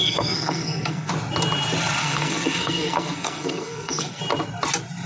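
Thin screwdriver backing out small screws from the plastic rear housing of an Orpat fan room heater: irregular small clicks and scrapes of metal on plastic.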